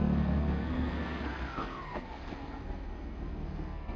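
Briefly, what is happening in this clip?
Class 166 Turbo diesel multiple unit pulling away under power.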